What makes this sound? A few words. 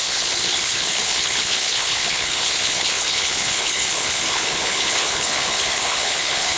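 impact driver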